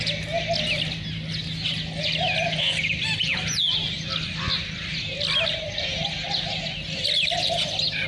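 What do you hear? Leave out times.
A dense chorus of small birds chirping and twittering.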